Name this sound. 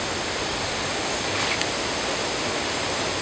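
insect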